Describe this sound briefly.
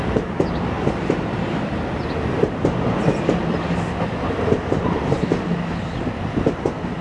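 NJ Transit bi-level passenger coaches rolling past close by as the train pulls out of the station, with many quick wheel clicks over the rail joints.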